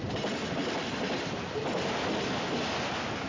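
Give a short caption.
Mixed freight train's cars rolling past close by, steel wheels running on the rails.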